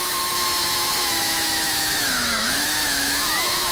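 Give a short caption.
Whine of a GEPRC CineLog35 FPV quadcopter's brushless motors and ducted propellers, heard close through the onboard camera's microphone.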